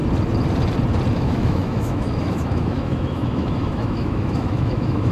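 Steady rumble of engine and tyres heard from inside a moving vehicle cruising on an asphalt road.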